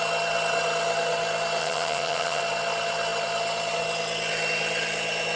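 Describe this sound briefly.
Small oil suction pump's motor running steadily, with a steady whine.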